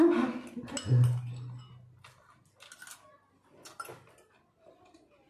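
A metal spoon clinking and scraping against a small ceramic bowl while eating, in a few scattered light clinks. A brief vocal sound and a low hum in the first two seconds.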